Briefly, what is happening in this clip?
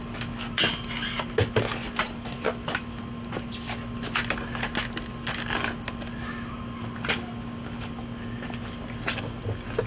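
Scattered clicks and knocks.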